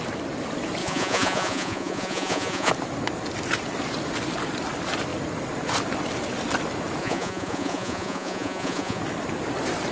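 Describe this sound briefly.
River water running steadily, with a few short, sharp clicks scattered through it.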